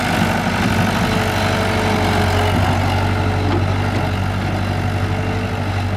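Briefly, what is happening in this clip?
New Holland L785 skid steer loader's engine running as the machine drives about, a steady low engine tone whose level rises and falls as it moves.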